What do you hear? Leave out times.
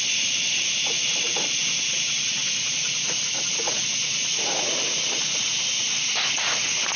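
Steady, high-pitched chirring of insects.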